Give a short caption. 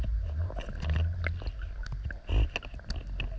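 Muffled underwater sound picked up by a camera in its housing: a steady low rumble of water with scrapes and gurgles as the freediver moves, and a few short tones that bend up and down.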